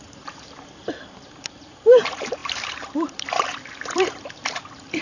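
Hands splashing and scooping through shallow muddy water, groping for fish. There are a few faint ticks at first, and the splashing picks up about two seconds in, with short bubbling plops.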